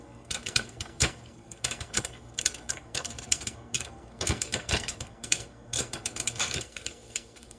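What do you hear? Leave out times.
Yellow popcorn kernels popping in hot avocado oil in a covered pan with a glass lid.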